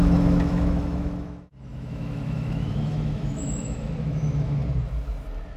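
Supercharged V8 of the Ringbrothers 1966 Chevrolet Chevelle Recoil running steadily under way for about two seconds, then cut off suddenly. The engine is then heard again, more quietly at low speed, fading near the end.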